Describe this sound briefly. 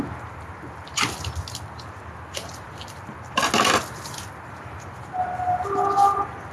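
Knife chopping vegetables on a cutting board.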